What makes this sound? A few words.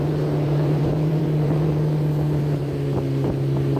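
boat engine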